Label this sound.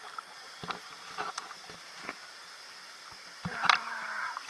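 water splashing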